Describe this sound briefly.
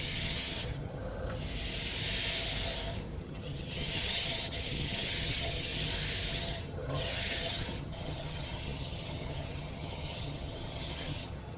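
A folded paper towel pad held against a figured maple bowl spinning on a wood lathe, rubbing on finish.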